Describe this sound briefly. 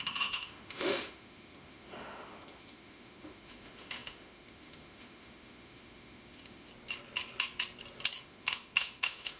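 Perforated steel square tubing and small bolts and washers clinking and knocking as they are handled and fitted together.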